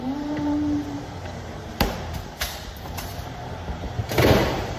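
Refrigerator being handled: a few sharp clicks and knocks, with a louder, heavier thump about four seconds in as a door is shut.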